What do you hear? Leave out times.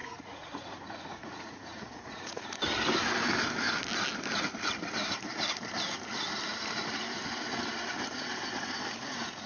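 Battery-powered kids' ride-on toy ATV driving along a dirt trail: its electric drive motors and gearboxes whining steadily as the plastic wheels roll over the dirt.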